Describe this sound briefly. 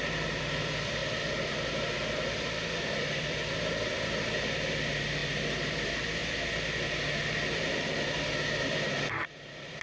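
Cabin drone of a B-25 Mitchell bomber's Wright R-2600 twin radial engines and propellers in cruise flight, heard from inside the fuselage.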